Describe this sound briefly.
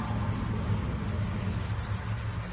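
A cleaning wipe rubbed back and forth over a plastic dashboard panel, a faint scrubbing over a steady low hum.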